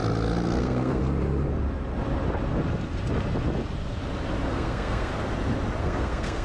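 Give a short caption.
Wind buffeting the microphone during an e-bike ride in city traffic.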